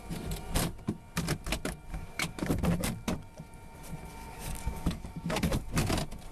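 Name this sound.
turboprop engine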